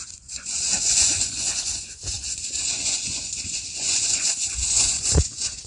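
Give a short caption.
Footsteps rustling and crunching through dry fallen leaves.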